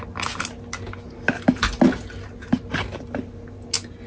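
Clear plastic cups and containers being handled: a scatter of light clicks and taps, with one louder knock just past one and a half seconds in.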